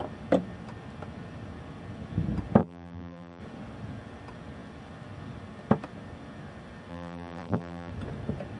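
Burning black spruce in a wildfire crackling, with four loud sharp pops a few seconds apart and fainter ones between, over a steady low rush, heard from inside a fireproof camera box.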